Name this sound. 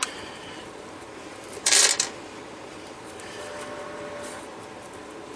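cordless screwdriver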